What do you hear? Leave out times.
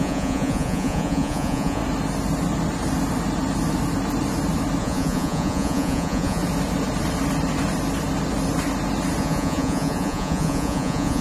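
Komatsu PC200-8 hydraulic excavator's diesel engine running at a steady speed, a constant low drone with no change in pitch or level.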